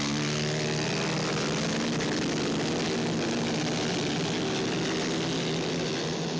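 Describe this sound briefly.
Dirt-bike engines racing around a flat-track dirt oval, revving continuously. The sound swells.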